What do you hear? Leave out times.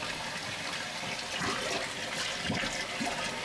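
Kitchen tap running into a sink, with a few light knocks scattered through it.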